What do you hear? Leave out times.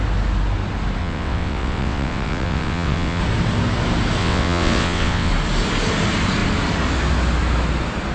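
Busy city street traffic: a steady low rumble of passing cars with a hiss.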